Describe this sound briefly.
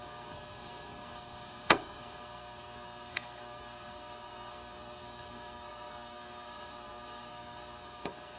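Steady electrical mains hum, with a few short light clicks of metal on metal as a piston ring is handled around an aluminium piston.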